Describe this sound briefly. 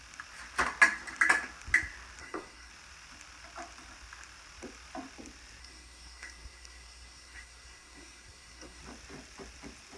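Scattered light clicks and taps.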